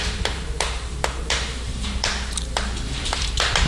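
Chalk on a blackboard while a word is written: about ten light, sharp taps at uneven intervals over a faint low hum.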